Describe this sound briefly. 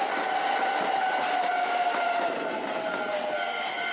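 Japanese railway level-crossing warning bell ringing steadily while a Shin-Keisei electric train runs in over the points.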